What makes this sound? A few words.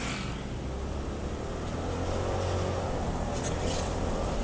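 motorcycle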